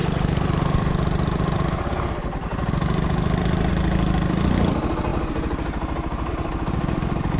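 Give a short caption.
Motorcycle engine running as the bike rides slowly over a rough trail, heard from on board.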